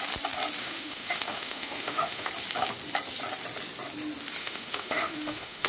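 Green chillies and curry leaves sizzling in hot oil in a coated kadai, stirred with a steel ladle that scrapes along the pan, with short squeaky scrapes over a steady sizzle. This is the tempering stage of a sambar.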